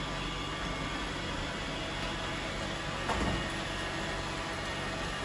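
Several robot vacuums, a Shark among them, running at once as they sweep confetti off a hardwood floor: a steady hum of motors and brushes, with a brief louder sound a little past halfway.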